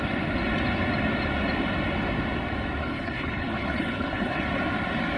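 Steady machine hum at a railway station: a constant low rumble with several unchanging tones over it, as from standing trains' electrical and cooling equipment.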